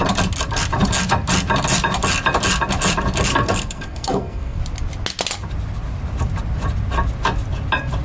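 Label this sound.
ratchet wrench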